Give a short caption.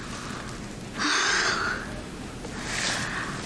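Paper packaging rustling and crinkling as a parcel is unwrapped.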